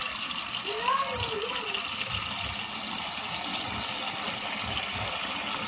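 Kitchen tap pouring into a metal pot of quail eggs in a sink, filling it with water. The stream is turned up at the start, then runs in a steady gush.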